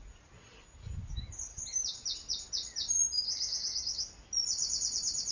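Songbirds singing: quick, high trilled phrases repeated one after another, starting about one and a half seconds in. A short low thump comes just at the start.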